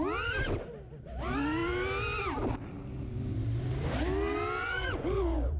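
A 5-inch FPV racing quadcopter's four 2207.5 1900KV brushless motors and propellers whining. The pitch rises and falls with the throttle and drops away sharply three times as the throttle is cut for rolls and dives, over a low rumble of wind on the onboard camera.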